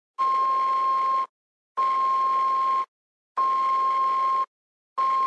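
Airbus A320 cockpit voice recorder test tone: four beeps of about a second each, all at the same steady pitch, one every second and a half or so, with a hiss under each. The tone is the sign that the CVR test has passed.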